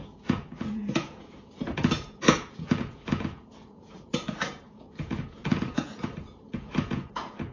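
Metal spoon stirring wet stuffing mix in a glass bowl, clinking and scraping against the glass in irregular taps, a few each second.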